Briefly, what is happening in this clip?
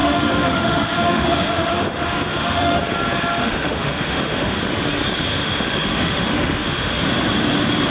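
Steady jet aircraft noise on an airfield ramp: a broad rumble with a thin, steady high-pitched whine over it, briefly interrupted by a couple of cuts.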